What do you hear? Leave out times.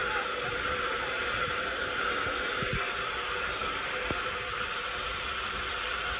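Steady rushing, whirring noise of a bicycle zip-line ride: the trolley running along the steel cable, with wind.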